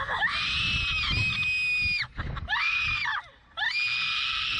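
A girl screaming on a slingshot ride: long, high-pitched screams held steady, breaking off briefly twice.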